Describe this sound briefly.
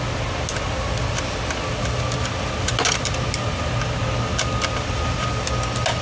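Light metallic clicks and ticks of an insulated flathead screwdriver working the terminal screws in a pool pump motor's wiring compartment.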